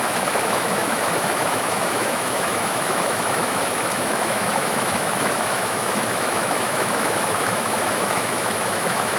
Zhonggua River, Puli Township - The sound of the river
The sound of the river
Zoom H2n MS+XY +Spatial audio